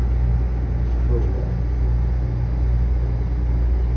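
Vintage 1980s R-22 air conditioning system running: a steady low hum from the system with an even hiss of refrigerant and air at the supply vent.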